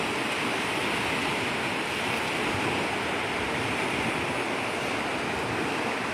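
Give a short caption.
Steady rushing of a swollen river in flood, its fast brown water running past the bank.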